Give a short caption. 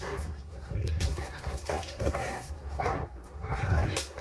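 A Cavalier King Charles spaniel puppy and a Newfoundland playing tug of war with a toy: irregular short dog sounds, with sharp clicks and scuffling of paws on a tile floor.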